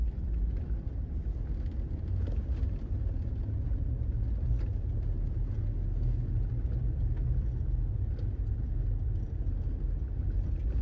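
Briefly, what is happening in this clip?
Car driving along an unpaved dirt track, heard from inside the cabin: a steady low rumble of engine and tyres, with occasional light knocks from the rough surface.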